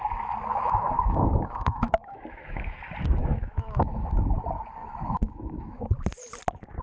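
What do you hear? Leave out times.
Water sloshing, gurgling and splashing around a camera bobbing at the surface, muffled each time it dips under and splashing as it breaks out.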